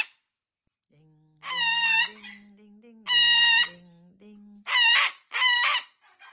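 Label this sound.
cockatoo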